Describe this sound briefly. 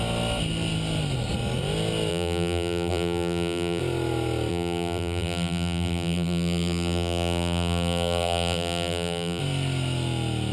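Ducati Hypermotard 1100's air-cooled L-twin engine at full track pace, revving up through the gears and dropping back under braking, its pitch rising and falling over and over from corner to corner.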